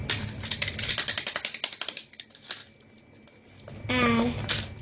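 Rapid plastic clicking for about two seconds, as a fidget toy is worked, then a single click later. A short pitched vocal sound comes about four seconds in.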